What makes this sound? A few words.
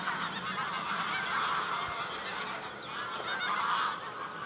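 birds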